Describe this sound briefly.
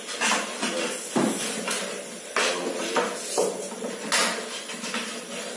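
A clear plastic jar knocking and clattering on a hard stone floor as a common krait is trapped inside it.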